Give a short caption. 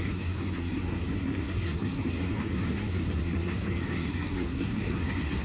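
Freight cars of a CSX coal train rolling past: a steady low rumble of steel wheels on rail with rhythmic clickety-clack.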